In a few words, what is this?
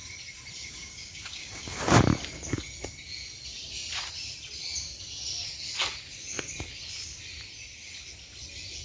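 insects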